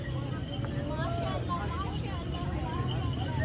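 Men's voices talking and calling out in short bursts over a steady low rumble of street traffic.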